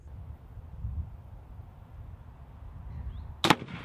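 Crossbow shot near the end: a sharp, loud double crack as a wide, steel-tipped bolt is loosed and strikes a hanging balloon of thick non-Newtonian fluid in front of a wooden backplate. Before it there are a few seconds of faint low wind rumble.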